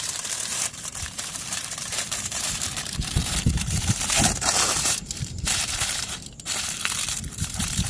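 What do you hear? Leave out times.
Aluminium foil crinkling and crumpling as crabs are wrapped and squeezed in it by hand, with a sheet of foil torn off the roll.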